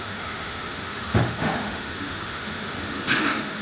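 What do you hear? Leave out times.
Steady hiss of badminton hall ambience.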